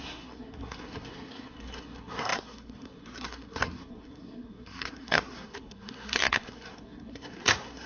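Cardboard box in clear plastic wrapping being handled: scattered rustles and a few short taps and knocks, the sharpest near the end, over a steady low hum.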